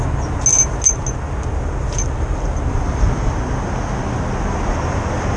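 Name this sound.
hand tools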